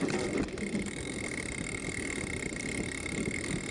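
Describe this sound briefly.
Bike riding over a rough grassy dirt trail: a constant rumble and rattle from the ground, with a steady thin high whine throughout.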